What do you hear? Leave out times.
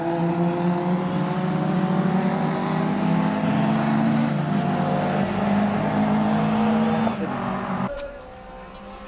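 Racing car engines at high revs, the engine note rising and falling as the cars accelerate, shift and go past, in a run of short clips that cut off suddenly from one to the next.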